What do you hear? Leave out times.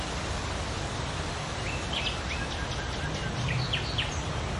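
Wind rustling through leaves as a steady hiss with a low rumble.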